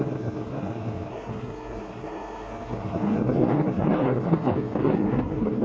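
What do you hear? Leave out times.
Jeep CJ engine working under load as it drives a front snowplow blade through snow, with the rush of thrown snow.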